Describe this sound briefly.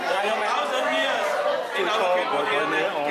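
Speech: a man talking, with chatter of other voices behind him.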